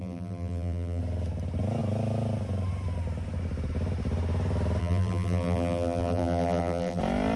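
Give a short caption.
Yamaha YZF-R25 parallel-twin engine running through an aftermarket Tiger exhaust while being ridden.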